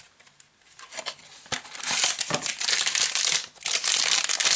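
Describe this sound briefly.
Hand-handling noises while a smartphone is taken apart: scattered small clicks of plastic and metal parts.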